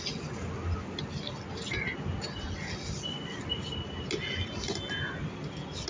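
Hand kneading and pressing soft rice-flour murukku dough in an aluminium bowl: faint squishing with scattered light clicks.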